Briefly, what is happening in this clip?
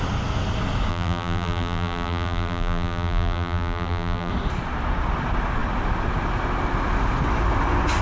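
Diesel buses driving past with engine and tyre noise.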